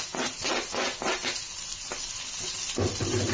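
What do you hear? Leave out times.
Chopped onion, garlic and ginger frying in hot ghee in a pan.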